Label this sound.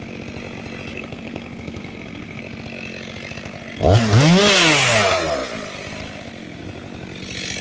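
chainsaw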